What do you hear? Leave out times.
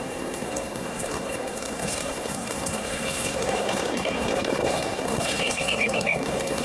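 Rain falling steadily, with scattered drips and splashes.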